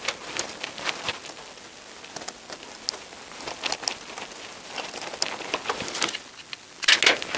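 Insulated wires being handled and pushed into flush-mounted wall boxes: scattered light clicks and rustling, with one louder crinkling rustle a little before the end.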